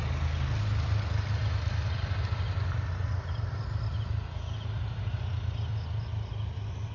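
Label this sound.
car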